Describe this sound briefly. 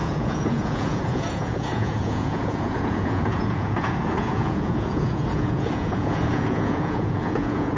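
CSX freight train's double-stack well cars rolling past close by: a loud, steady rumble and clatter of steel wheels on the rails, with occasional clicks as the wheels cross rail joints.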